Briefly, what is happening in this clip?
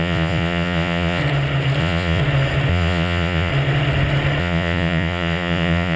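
Tricopter's electric motors and propellers buzzing steadily, heard up close from a camera mounted on the craft.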